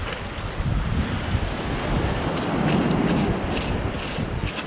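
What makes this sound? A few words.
wind and surf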